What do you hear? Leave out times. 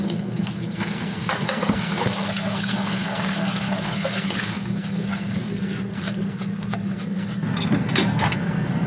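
Kitchen tap water running into a sink, steady, with a low hum underneath.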